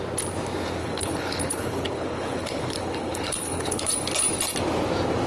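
Small steel clicks and clinks as square-head bolts are handled and fitted into the side mounting holes of an anvil and its steel stand plate. Some strikes give a brief high metallic ring, and the clicks come thickest about three and a half to four and a half seconds in.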